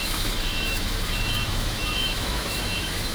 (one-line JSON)
{"title": "Xianfu Rd., Taoyuan Dist., Taoyuan City - In front of the convenience store", "date": "2016-10-12 13:02:00", "description": "In front of the convenience store, Pedestrian footsteps, Woodworking construction sound, Traffic sound", "latitude": "24.99", "longitude": "121.30", "altitude": "111", "timezone": "Asia/Taipei"}